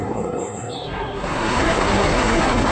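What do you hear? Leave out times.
Outdoor nature ambience with birds chirping in short high calls over a low background noise.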